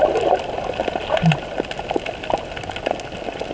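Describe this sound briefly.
Underwater ambience over a shallow rocky seabed, heard through a GoPro's waterproof housing: a steady crackle of small clicks and water noise.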